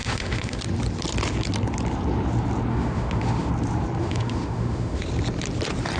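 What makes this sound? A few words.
plastic wrapper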